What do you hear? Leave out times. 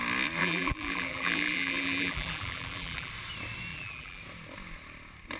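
Motocross dirt bike engine, heard from the rider's helmet camera, revving hard and backing off again and again as it is ridden around the track. Its pitch climbs and drops repeatedly, with about four louder full-throttle stretches.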